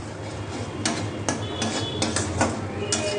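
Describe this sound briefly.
Steel spatula scraping and knocking against a steel kadai while a spiced masala paste is stirred and fried down, with scattered sharp clinks.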